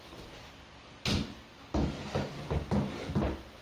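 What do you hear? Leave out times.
A series of knocks and bumps from objects being handled and set down.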